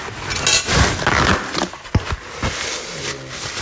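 Handling noises: rustling and knocking of things being moved about, with two louder noisy bursts in the first second and a half and a sharp click about two seconds in.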